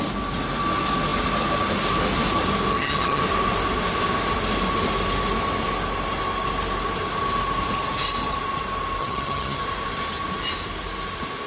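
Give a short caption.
Northern Class 158 diesel multiple unit moving slowly through the station. Its wheels give a steady high squeal over a low rumble, with a few brief metallic screeches, typical of wheel flanges on curved track.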